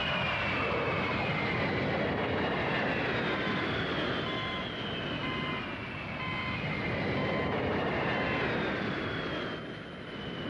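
Jet aircraft flying past: a loud rushing engine noise with a high whine that slowly falls in pitch, easing off near the end. A faint beep repeats in the middle.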